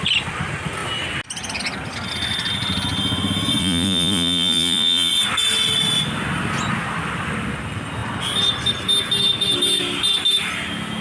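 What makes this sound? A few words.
traffic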